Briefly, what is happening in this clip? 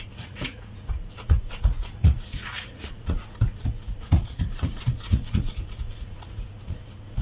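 Gloved hands rolling and pressing a log of soft pastry dough on a table.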